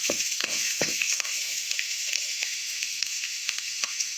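Garlic, curry leaves and chilli powder frying in hot oil in a kadhai as a tadka while the garlic browns: a steady sizzle with many small crackles and pops. A wooden spoon stirs through it in the first second or so.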